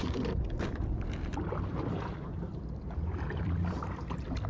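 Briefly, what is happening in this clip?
A kayak being paddled.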